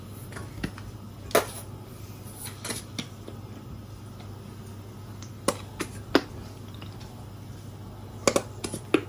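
Plastic squeeze bottle being squeezed over a sandwich: about a dozen short, sharp squirts and clicks, scattered irregularly, the loudest near the end, over a faint low hum.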